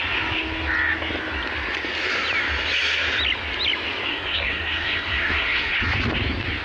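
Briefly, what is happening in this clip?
Birds calling: scattered short calls.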